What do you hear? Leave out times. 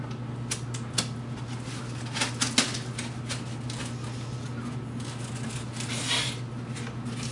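Cardboard packing inserts being handled and pulled out of a 3D printer's frame: irregular rustling, scraping and light knocks.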